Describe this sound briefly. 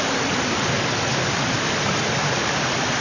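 Steady rushing of a mountain stream and waterfall.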